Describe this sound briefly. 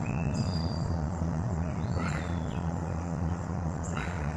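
Outdoor ambience: birds calling and chirping over a steady hiss of insects.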